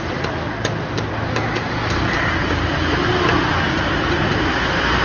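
Crane truck's engine running as it lifts the crashed car, growing louder about one and a half seconds in, with scattered light clicks in the first half.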